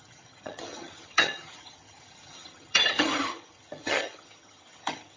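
Steel spoon stirring chicken curry in a stainless steel pot, a handful of clinks and scrapes against the pot, with a longer scrape about three seconds in. Under the strokes the chicken's released juices bubble faintly as they come to the boil.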